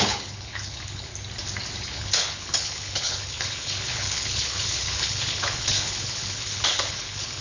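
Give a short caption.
Sliced onions and garlic paste sizzling in hot oil in a nonstick wok, stirred with a metal spoon that clicks and scrapes against the pan at irregular moments. A steady low hum runs underneath.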